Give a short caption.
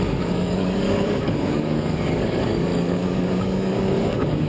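In-cabin sound of a rally car with a BMW 3.0-litre turbodiesel engine being driven hard on a gravel road. The engine's pitch repeatedly climbs and drops as the sequential gearbox shifts, over loud road and gravel noise.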